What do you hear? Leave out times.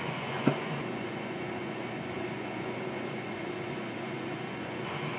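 Milling machine running steadily while drilling spoke holes in a bronze bicycle hub flange, a steady mechanical hum whose tone shifts abruptly a few times.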